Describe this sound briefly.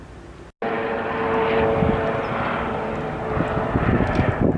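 Eurocopter EC130 turboshaft helicopter flying close overhead: a steady rotor and engine drone with a held tone.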